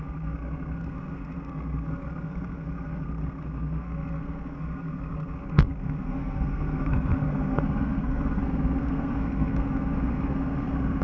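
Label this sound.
outboard motor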